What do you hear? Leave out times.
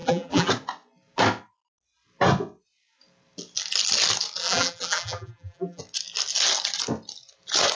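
Foil wrappers of 2017-18 Hoops basketball card packs crinkling and being torn open by hand, in irregular bursts with an occasional sharp click.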